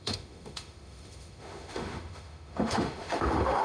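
A sharp snip of side cutters cutting a zip tie on a wiring loom, with a smaller click just after. In the second half, loud rustling and knocking of handling as things are moved about.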